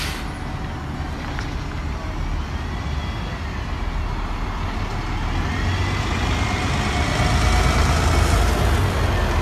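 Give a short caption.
Alexander Dennis Enviro400 MMC double-decker bus pulling away from the stop. Its engine rumble builds and grows louder.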